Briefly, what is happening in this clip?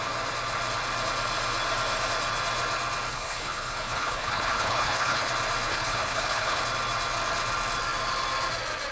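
South Bend metal lathe running steadily, taking a turning cut on a shaft with about 50-thousandths cuts.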